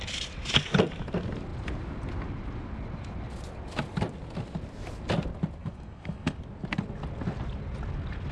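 Wind rumbling on the microphone on an open kayak, with scattered thumps and knocks, the sharpest about a second in and a few more between four and seven seconds in.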